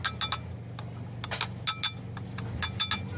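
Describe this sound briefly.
Hammer tapping on a heavy Mercedes truck's steel clutch disc: quick irregular clusters of light strikes, each a sharp metallic clink with a brief ring, over a steady low hum.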